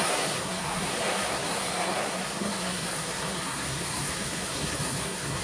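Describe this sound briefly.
Street traffic: a motor vehicle engine running steadily.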